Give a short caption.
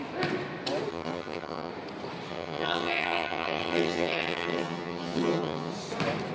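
Boxing gloves thudding in scattered strikes as two young boxers spar, with voices echoing in a large gym hall behind.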